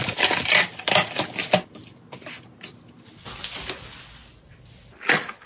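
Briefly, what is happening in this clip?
Hands unpacking a cardboard shipping box and bubble-wrapped parcel: irregular rustling, crinkling and tearing of packaging, with sharp knocks of the box and short quiet pauses between.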